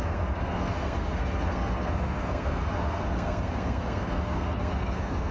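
Steady low machinery rumble with a hiss over it, as of factory-floor ambience.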